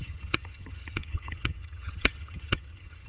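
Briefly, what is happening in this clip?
Mountain bike descending a rough dirt singletrack: a fast, irregular clatter of knocks and rattles from the bike over rocks and ruts, over a steady low rumble.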